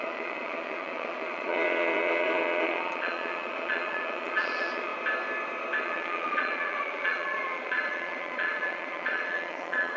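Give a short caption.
Proto-Sound 3.0 sound system of an MTH RailKing ES44AC model diesel locomotive playing diesel idle sounds from its speaker.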